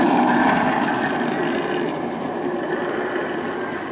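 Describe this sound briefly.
Homemade go-kart driving past on asphalt.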